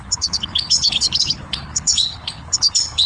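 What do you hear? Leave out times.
European goldfinch singing: a rapid, tinkling run of high twitters and trills, going on in long phrases with a couple of short breaks.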